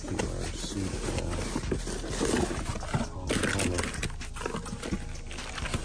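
Plastic shopping bag and cardboard box rustling and crinkling as a hand unpacks a new wheel hub assembly, with a couple of brief vocal sounds near the middle.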